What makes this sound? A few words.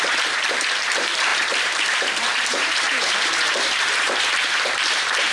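applause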